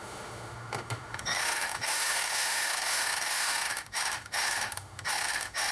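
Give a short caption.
Ratchet wrench with an 8 mm socket clicking in quick runs as it loosens worm-gear hose clamps on an engine intake pipe.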